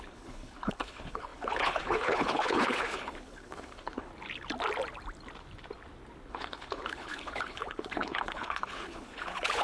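A hooked carp splashing at the water's surface as it is played in to the bank, in several bursts. Near the end it splashes into the landing net.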